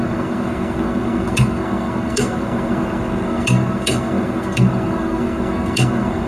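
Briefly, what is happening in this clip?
Relays in an HP 59306A relay actuator clicking as they switch under remote GPIB control, about ten sharp clicks at uneven intervals over a faint steady hum. The switching shows that the repaired GPIB controller is driving the unit.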